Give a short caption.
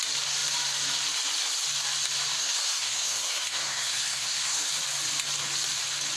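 Cubes of tofu deep-frying in hot oil in a wok: a steady, even sizzle.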